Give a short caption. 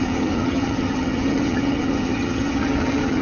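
Aquarium pump running with a steady hum, with water trickling.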